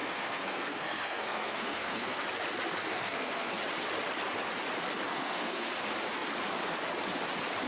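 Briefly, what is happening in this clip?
Fast-flowing river rushing and churning over rocks.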